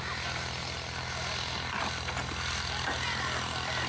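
An engine runs with a steady low hum, and two short sharp knocks sound about two and three seconds in.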